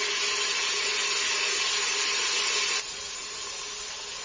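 Onion frying in an electric multicooker pot: a steady, gentle sizzling hiss with a faint hum under it, dropping in level about three seconds in.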